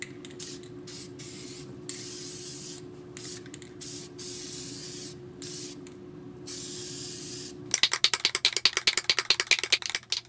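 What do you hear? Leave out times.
Aerosol spray-paint can: a rapid rattle of shaking.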